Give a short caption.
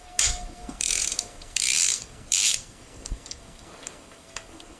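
Hand ratchet on a long extension clicking in about a dozen short bursts as the 13 mm bolts holding the oil filter housing are backed out.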